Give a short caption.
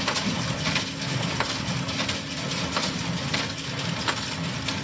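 New Holland small square baler running: a steady rhythmic clatter of the baler's mechanism with hay crunching as it is picked up and packed, over the steady hum of the tractor that pulls it.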